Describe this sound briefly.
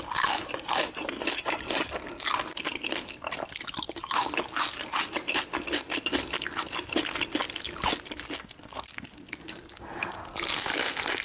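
Close-miked crunching and chewing of crispy fried birria tacos, bite after bite.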